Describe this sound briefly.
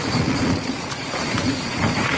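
Mountain bike rolling fast down a dry, rocky dirt trail: knobby tyres crunching over dirt and loose stones and the bike rattling over bumps, with wind rushing on the microphone.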